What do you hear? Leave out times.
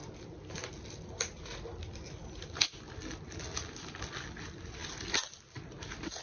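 Plastic packaging crinkling and rustling as a rolled desk mat is drawn out of a poly mailer bag and its clear plastic wrap is handled, with three sharp crackles of the plastic along the way.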